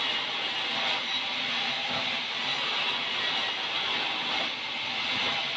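Vertical band sawmill cutting a pine log, a steady, loud noise of the blade running through the wood.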